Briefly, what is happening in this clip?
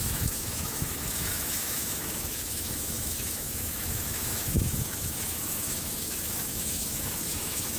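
Steady spray of a water jet hitting lumps of native copper on a wire-mesh screen, washing off the residue of processing to reveal the copper.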